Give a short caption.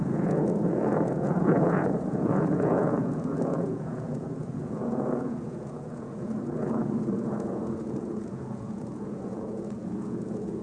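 V-2 rocket launching.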